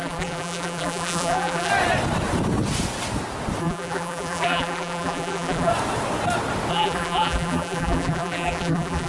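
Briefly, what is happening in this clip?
Wind buffeting the microphone with a steady low rumble.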